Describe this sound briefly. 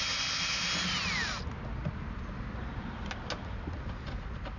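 Cordless drill-driver backing out screws, likely with a 7 mm socket.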